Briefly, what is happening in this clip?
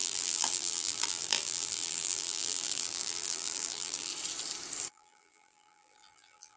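Onions sizzling in oil in a frying pan, with clicks and scrapes of a spatula stirring them.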